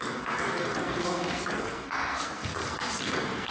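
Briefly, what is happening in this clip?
Table tennis rally: the celluloid ball clicks sharply off the rackets and bounces on the table in a quick, irregular run of hits, some with a short high ping. Voices chatter in the background.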